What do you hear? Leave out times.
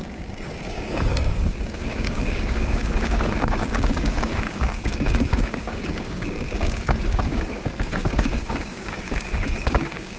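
Kona Process 153 mountain bike ridden along dirt singletrack: tyres rolling over dirt and roots, with the chain and frame rattling.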